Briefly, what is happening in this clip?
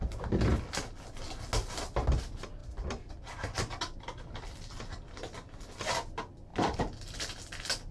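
Trading cards and cardboard card boxes being handled on a tabletop: a string of taps, slides and rustles, with a few louder knocks as things are set down.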